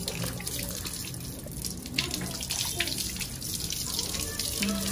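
Water poured from a small plastic pail over a person's head, splashing through the hair and onto the floor as conditioner is rinsed out.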